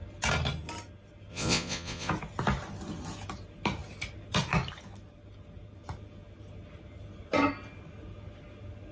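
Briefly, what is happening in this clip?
Clinks and knocks of dishes against a stainless steel pot over a steady low hum.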